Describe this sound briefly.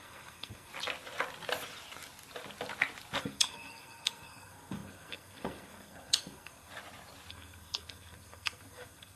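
Eating boiled seafood: irregular clicks and cracks of lobster shell being handled and broken, with chewing.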